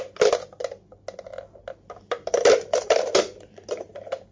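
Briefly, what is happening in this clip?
Hard plastic toy boat pieces being handled and fitted together.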